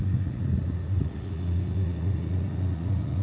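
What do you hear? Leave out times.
Mowing tractor's engine running with a steady, evenly pulsing hum.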